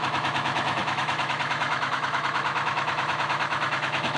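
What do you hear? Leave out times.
Front-loading washing machine running flat out as it is driven to destruction, its drum hammering in a loud, fast, even rattle of rapid knocks over a steady low hum.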